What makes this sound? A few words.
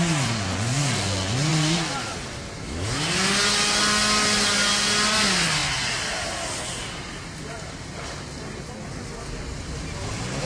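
vehicle engine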